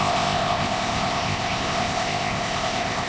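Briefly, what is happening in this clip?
Vertical band sawmill running steadily, its engine droning under the noise of the running blade.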